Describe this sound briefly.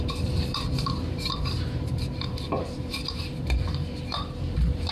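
Wooden rolling pin rolling out a sheet of dough on a stone countertop.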